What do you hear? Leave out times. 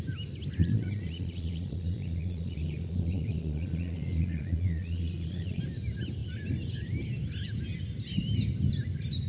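Birds chirping and calling over a steady low rumbling noise.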